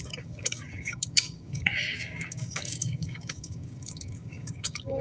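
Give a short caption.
A man biting into and chewing a chicken cheesesteak on a soft sub roll, close to the microphone, with scattered small mouth clicks over a steady low room hum.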